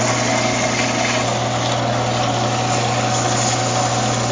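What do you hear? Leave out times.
A few faint clicks.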